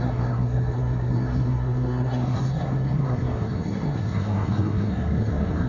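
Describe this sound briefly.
Road and engine noise heard inside a car cruising on a highway: a steady low drone of engine and tyres.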